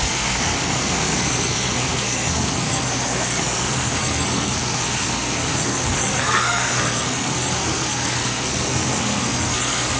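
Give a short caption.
Hot-water carpet extraction wand drawn over carpet, its vacuum suction a steady rushing with a low hum underneath.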